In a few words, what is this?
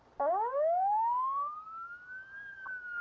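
police siren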